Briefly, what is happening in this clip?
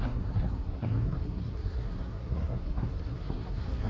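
Wind rushing over the microphone of a paraglider pilot's body-worn camera in flight.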